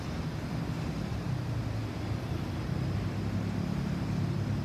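Steady low rumble of distant vehicles, swelling a little in the second half.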